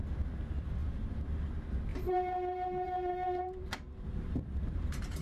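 Train horn sounding one steady blast of about a second and a half midway through, over the constant low rumble of the ED9M electric multiple unit running, heard from inside the cab. A sharp click comes just after the horn stops.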